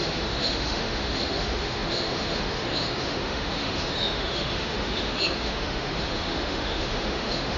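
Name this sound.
birds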